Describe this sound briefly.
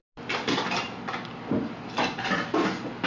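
Hard plastic parts of a baby activity centre clacking and knocking as they are handled and fitted together.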